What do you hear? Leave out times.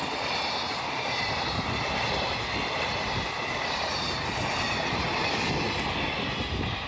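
A Japanese level-crossing warning bell pulses steadily.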